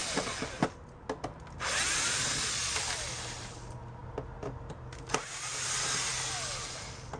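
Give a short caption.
Power drill-driver with a T20 Torx bit backing screws out of the plastic hose cover of a Hoover upright vacuum.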